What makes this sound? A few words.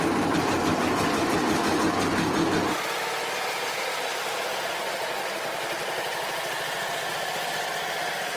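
diesel engine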